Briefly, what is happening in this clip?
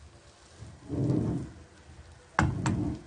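Egg-and-cheese patties sizzling in shallow oil in a frying pan.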